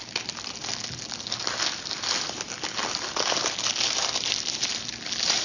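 Clear plastic packaging crinkling and rustling as hands handle it and slide it off paper-wrapped rolled canvases, with many small crackles, a little louder from about half a second in.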